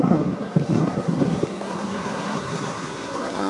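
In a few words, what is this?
model airplane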